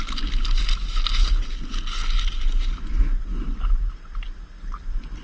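Small sea waves lapping and splashing against the hull of a stand-up paddleboard, uneven and continuous, over a steady low rumble on the microphone.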